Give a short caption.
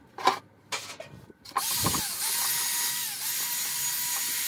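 Cordless drill spinning a wire brush against a steel bench vice, scrubbing it clean.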